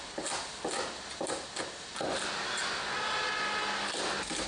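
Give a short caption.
Chinese cleaver chopping vegetables on a wooden cutting board: irregular sharp knocks as the blade strikes the board, cutting green pepper and scallions.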